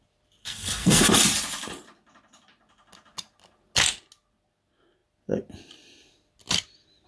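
A clock movement being handled as its mainspring is let down with a wooden-handled key: a rough rattling burst about half a second in, the loudest sound, then a few sharp metallic clicks.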